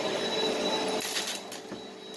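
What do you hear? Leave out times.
Upright bagless vacuum cleaner running over carpet: a steady motor hum with a constant high whine.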